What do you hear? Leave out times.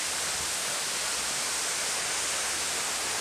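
Waterfall: falling water making a steady, even rushing hiss.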